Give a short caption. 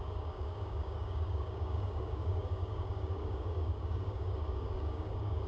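Cabin noise of a DHC-8 Q400 taxiing, its Pratt & Whitney PW150A turboprops and six-blade propellers running at low taxi power: a loud, steady low drone with a few faint steady tones above it, heard from a window seat beside the propeller.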